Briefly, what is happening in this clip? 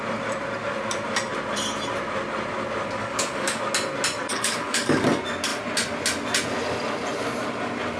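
Metal lathe running under cut on a large steel workpiece, a steady motor and gear hum.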